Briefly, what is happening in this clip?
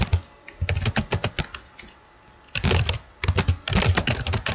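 Computer keyboard typing.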